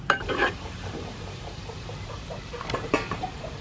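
Chopped garlic frying lightly in oil in a non-stick frying pan as it is stirred with a spatula, with a sharp tap of the spatula on the pan about a third of a second in and a few more clicks near the end.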